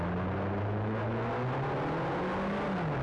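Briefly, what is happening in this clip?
Honda CBR600RR's inline-four engine running at low road speed, heard from on the bike with wind noise over the microphone. The revs rise and fall several times with the throttle and gear changes, with other motorcycles' engines alongside.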